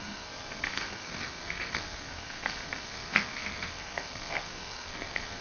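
Keys clicking on a computer keyboard as a short phrase is typed, over a steady hiss. There is one sharper click a little past halfway.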